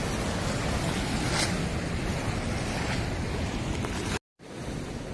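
Steady rush of water at a river weir, mixed with wind buffeting the microphone. About four and a half seconds in it cuts off abruptly, then comes back fainter and fades out.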